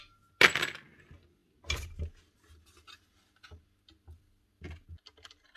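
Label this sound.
cordless drill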